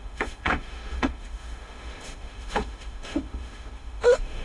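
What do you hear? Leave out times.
Wooden bed slats being set and knocked into place on a van's bed frame: a string of irregular sharp wooden clicks and knocks.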